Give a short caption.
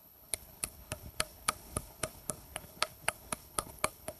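Wooden branch mallet pounding a raw pork cutlet flat on a wooden cutting board.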